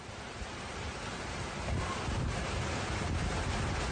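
Fast-moving floodwater rushing down a street, a loud steady rush that builds over the first two seconds, with a few dull low thumps about halfway through.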